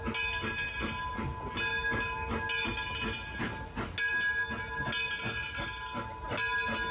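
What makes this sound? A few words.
locomotive bell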